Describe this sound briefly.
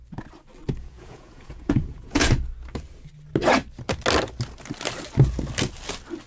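Sealed boxes of trading cards being unwrapped and handled: plastic wrapping tearing and crinkling, with many sharp clicks and knocks as boxes and lids are picked up and set down.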